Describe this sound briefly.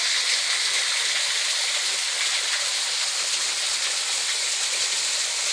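Small waterfall on a forest stream spilling over rocks: a steady, hissy rush of falling water.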